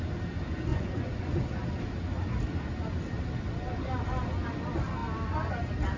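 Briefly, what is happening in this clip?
Peak Tram funicular car running along its track, a steady low rumble heard from inside the cabin, with people talking over it.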